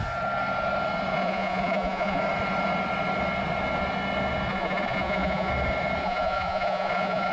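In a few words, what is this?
heat gun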